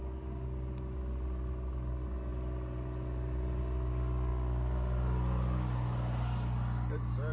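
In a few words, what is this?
vehicle engine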